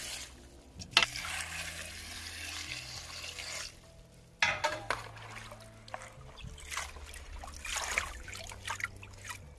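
Water poured from a plastic dipper into a plastic basin of leafy greens for about four seconds. Then, after a sharp splash about four and a half seconds in, hands swish and splash the leaves in the water and lift them out dripping.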